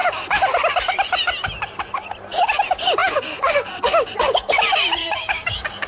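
High-pitched, rapid giggling laughter in two long runs, breaking briefly about two and a half seconds in.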